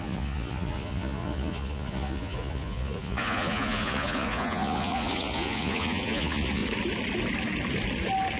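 Outdoor tiered fountain with water spouting and splashing steadily into its basin. It comes in suddenly a little over a third of the way in and cuts off abruptly just before the end. Before it there is only a faint low background hum.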